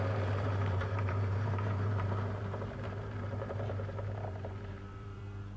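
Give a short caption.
An EFE Rail OO gauge Class 143 Pacer model train running on the layout track: its motor whirs steadily, and its wheels rattle with sharp clicks over the rails and points.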